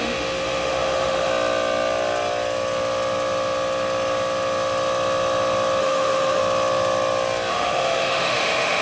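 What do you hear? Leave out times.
ARB CKMTA12 12-volt twin-motor air compressor running steadily, pumping up a 285/75R16 tire from about 10 psi.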